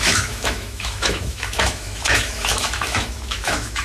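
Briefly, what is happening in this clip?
A hand pressing and stirring a knitted angora kerchief down into a container of warm soapy water to soak it, making soft, irregular sloshes and small splashes.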